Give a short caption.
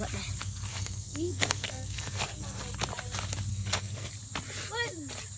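Footsteps pushing through leaf litter and undergrowth, with many short irregular crackles of twigs and leaves, over a low steady rumble.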